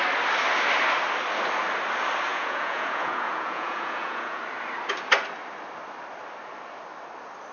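A broad rushing noise that fades away over several seconds, with two sharp clicks a little after five seconds in.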